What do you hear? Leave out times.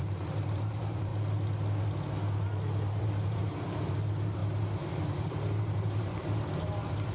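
Demolition derby cars' engines running and revving hard, with bangs of car bodies ramming each other.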